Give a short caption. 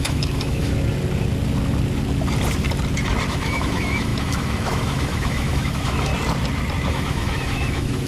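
Steady low hum aboard a bass boat, with a few faint sharp clicks as the angler works and casts his rod and reel.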